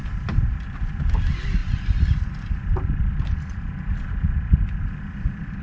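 Uneven low rumble of wind and water around a small open fishing boat, with a few faint clicks while a spinning reel is worked against a hooked trout.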